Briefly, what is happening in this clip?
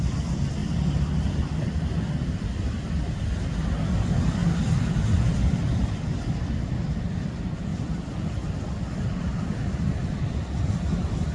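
Wind buffeting the microphone: a steady, unevenly fluttering low rumble.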